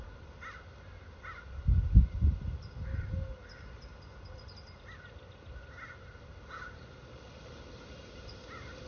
Soundscapes > Nature
Ambience inside the abalone shell 06/28/2023
Recording sound at the piano outdoors inside the abalone shell